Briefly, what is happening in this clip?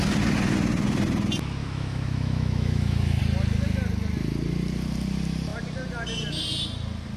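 Road traffic sound.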